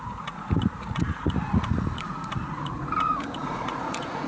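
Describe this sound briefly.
A large flock of hooded cranes calling all at once: a steady, dense chorus of honking calls with no pause.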